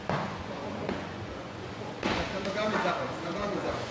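Sharp smacks of strikes landing during MMA gym training, irregularly spaced, with two louder hits about a third of a second in and just past two seconds. Indistinct voices are in the background.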